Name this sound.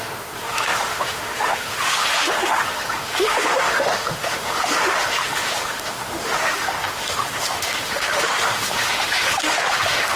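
waves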